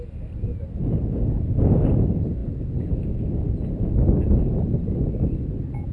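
Wind buffeting an outdoor camera microphone: a low, uneven rumble that rises and falls, loudest about two seconds in.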